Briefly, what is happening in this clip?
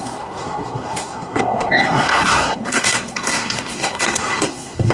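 Wiping, brush scrubbing and small plastic knocks on a smart toilet.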